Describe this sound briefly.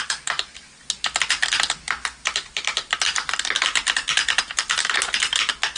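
Continuous typing on a Whale 75 mechanical keyboard fitted with stock, unlubed Infinity key Cow UHMWPE linear switches on a brass plate with GMK keycaps: a rapid run of key clacks broken by a few brief pauses.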